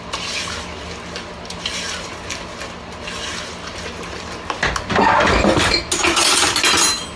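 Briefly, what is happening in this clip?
A silicone spatula stirring a thick oat and peanut-butter mixture in a saucepan.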